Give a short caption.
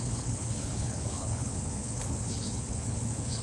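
Insects chirping in faint repeated bursts over a steady low background hum, with a couple of faint clicks.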